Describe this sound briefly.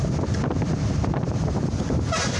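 A vehicle driving on a road, with a steady low engine and road rumble. Vehicle horns toot several times over it.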